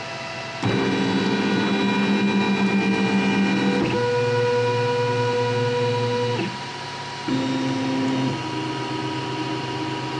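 Desktop 3D printer running, its motors whining in steady tones that jump to a new pitch every few seconds as the print head changes moves. A sharp click about half a second in brings the loudest stretch.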